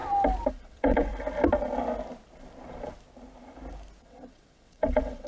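Water splashing and gurgling around the camera at the sea surface, in several uneven bursts, the loudest about one to one and a half seconds in and a short last one near the end.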